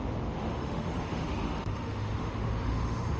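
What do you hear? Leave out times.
City road traffic: cars and a double-decker bus running past, a steady low engine rumble.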